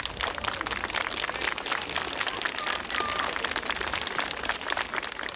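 A large outdoor crowd applauding, a dense patter of many hands clapping that eases off near the end.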